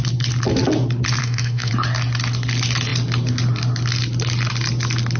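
Crinkling of a clear plastic snack wrapper being handled and worked open, in a dense run of small irregular crackles.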